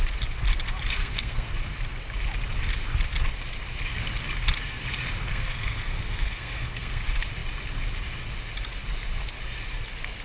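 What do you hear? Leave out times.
Wind buffeting the microphone of a GoPro on a mountain bike rolling down a rough singletrack, a steady low rumble, with irregular clicks and rattles from the bike over the bumpy ground.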